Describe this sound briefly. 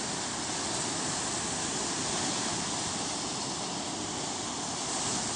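Big surf breaking and washing up a sandy beach: a steady rush of water noise that swells and eases.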